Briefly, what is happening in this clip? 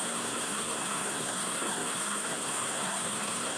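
Muddy floodwater rushing and splashing over rocks in a small runoff stream.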